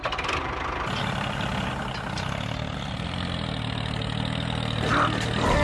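Tractor engine starting about a second in and then running steadily.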